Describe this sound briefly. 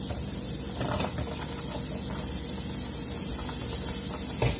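Diced garlic in oil in a stainless-steel pan starting to sizzle as the pan heats, the hiss growing louder.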